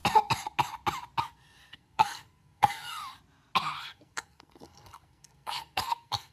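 A child's voice making mock eating noises for a plush toy gobbling another toy: a quick run of short cough-like grunts and gulps, two longer breathy noises in the middle, and a few more grunts near the end.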